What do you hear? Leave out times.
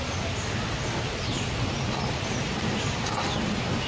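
Gas welding torch flame burning with a low steady rush while small birds chirp over it in short falling notes.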